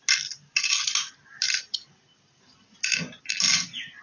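Cowrie shells dropped one by one into the hollow cups of a wooden pallanguzhi board: a series of short, sharp clicks and small clatters as each shell lands, with a pause partway through.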